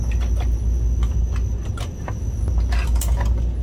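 Light clicks, taps and clinks of plastic and metal projector parts being handled as the optical assembly is worked loose from the chassis, loudest about three seconds in, over a steady low hum.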